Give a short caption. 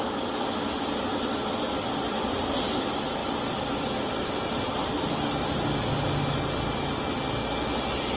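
Steady mechanical hum with a continuous rushing noise and a faint steady whine.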